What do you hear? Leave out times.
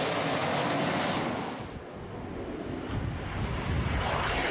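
Jet noise from Kawasaki T-4 jet trainers' twin turbofan engines as the aircraft fly past.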